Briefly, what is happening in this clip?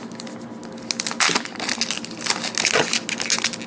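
Foil wrapper of a Panini Gridiron Gear football card pack crinkling and tearing as it is handled and ripped open. The crackling is irregular.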